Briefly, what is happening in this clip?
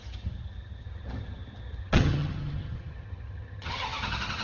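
Ferrari 360's V8 running on the move, heard from inside the cabin.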